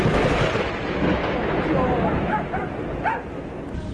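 Heavy rain pouring through trees, loudest in the first second or two and then easing. A few short yelps or calls sound over it about two to three seconds in.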